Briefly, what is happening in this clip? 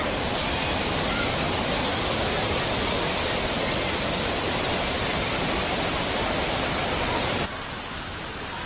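Loud, steady rushing of a waterfall in flood.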